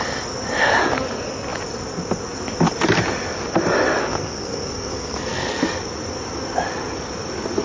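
Honeybees humming around an opened hive over a steady, high-pitched insect drone. A little over two and a half seconds in, a metal frame lifter pries a wooden hive frame loose with a few sharp cracks and knocks.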